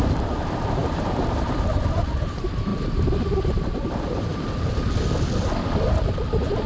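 Rushing airflow buffeting the microphone of a camera mounted on a hang glider in flight, a loud, steady rumble, with a faint steady high tone running under it.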